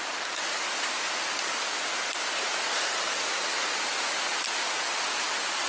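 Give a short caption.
Steady rush of a fast-flowing stream's current.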